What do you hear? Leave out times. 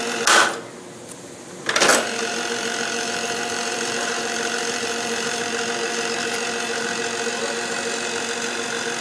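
Sharp GF-454 boombox's cassette deck: the piano-key controls clunk down several times and the tape transport motor runs with a steady mechanical hum.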